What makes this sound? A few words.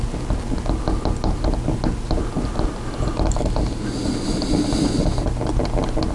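paint bottle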